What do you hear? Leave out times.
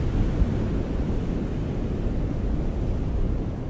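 Ocean surf on a beach: a steady low rumble of waves.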